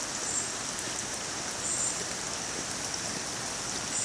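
Steady rain falling on jungle foliage and ground, an even hiss. A faint high-pitched chirp sounds three times.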